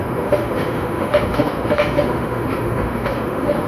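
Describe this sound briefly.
A frying pan of cabbage cooking on a gas burner.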